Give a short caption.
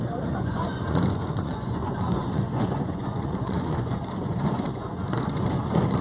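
Inside a moving bus: a steady low rumble of engine and road, with continual rattling and clicking of the bus body and fittings as it goes over a rough road.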